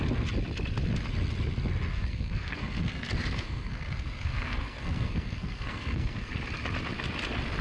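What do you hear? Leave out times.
Mountain bike descending a dry dirt singletrack, heard through a helmet-mounted camera: wind buffeting the microphone as a heavy rumble, with tyre noise on dirt and short knocks and rattles from the bike over rough ground.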